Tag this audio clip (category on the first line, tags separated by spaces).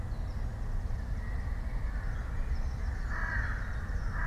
Soundscapes > Nature
field-recording natural-soundscape meadow soundscape raspberry-pi nature phenological-recording alice-holt-forest